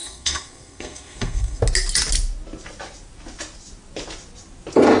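Steel-tip darts being pulled out of a bristle dartboard and gathered in the hand: light knocks and metallic clinks, bunched about one and a half seconds in. A short, loud burst of noise near the end.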